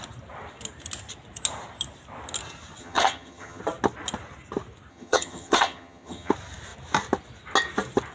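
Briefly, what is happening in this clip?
Biscuit dough being kneaded by hand in a stainless steel bowl: irregular knocks and clinks of the dough and hand against the metal.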